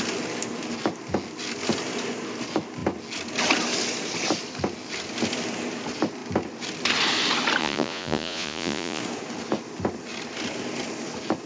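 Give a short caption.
Hand hammer striking red-hot iron on an anvil.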